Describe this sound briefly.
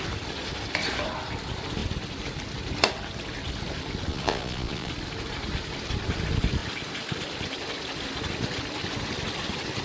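Beef liver simmering and sizzling in a thick sweet soy-sauce gravy in a pan, stirred with a spoon.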